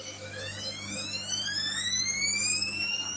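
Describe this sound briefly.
Hoover H-Wash & Dry washer-dryer spinning up.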